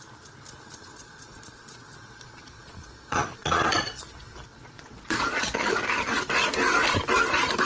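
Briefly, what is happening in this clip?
Metal spoon stirring yogurt into a watery onion and tomato mixture in a metal cooking pot.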